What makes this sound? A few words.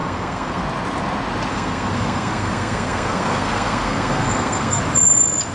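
traffic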